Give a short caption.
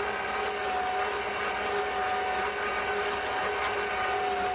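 Electric stand mixer running steadily, its motor giving a constant whine as the beater works stiff cookie dough in a steel bowl.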